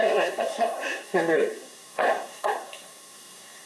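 A shouted word and a short vocal sound, then two sharp taps about half a second apart, a ping-pong ball bouncing on a hard surface.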